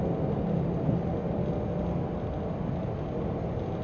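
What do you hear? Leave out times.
Interior sound of a DB Class 442 (Bombardier Talent 2) electric multiple unit accelerating.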